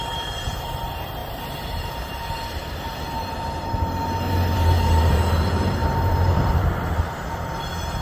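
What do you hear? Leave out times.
Freight train of loaded rock hopper cars rolling slowly on curving track. Steel wheels squeal against the rail in a steady high tone over a low rumble of the diesel locomotives and cars.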